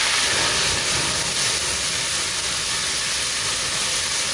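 White wine hissing and sizzling hard as it hits hot olive oil in a frying pan of swordfish steaks. The alcohol catches fire and the pan flares up, adding a low rumble from about half a second in under a steady, loud hiss.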